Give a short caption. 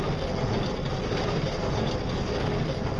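Pedal- and solar-powered boat under way, its drive running with a steady mechanical drone along with water noise.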